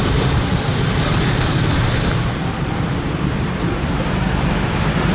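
Street traffic noise with steady wind rumbling on the microphone.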